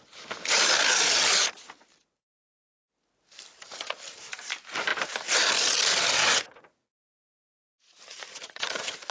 Sound effects > Objects / House appliances
The sound of paper tearing. Recorded using Tascam Portacapture X8. Please write in the comments where you plan to use this sound. I think this sample deserves five stars in the rating ;-)